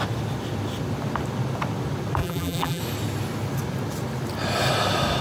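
A man breathing out through his nose, a soft hiss near the end, after a few faint clicks of small things being handled at the table.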